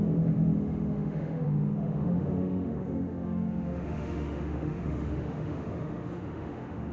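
Low steady rumble and hum of room noise in a hall with a public-address system, slowly growing fainter.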